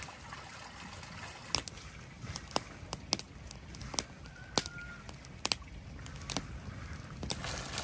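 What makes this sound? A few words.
running water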